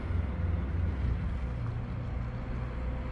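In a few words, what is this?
train horn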